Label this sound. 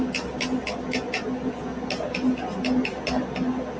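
computer mouse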